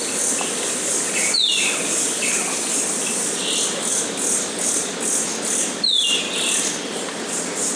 Parque da Cantareira - Núcleo do Engordador - Trilha do Macucu - i
register of activity
19 December 2016, 13:05